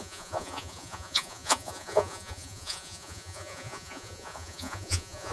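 A man chewing a mouthful of rice and pork eaten by hand, with faint wet mouth sounds and a few sharp clicks, the clearest about one, one and a half and four and a half seconds in.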